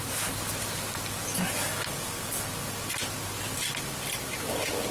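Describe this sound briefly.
Irregular light clicks and taps of hand work on engine-bay parts such as hoses, plastic clips and connectors.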